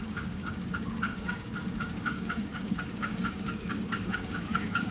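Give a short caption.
7¼ inch gauge miniature steam locomotive hauling a passenger train.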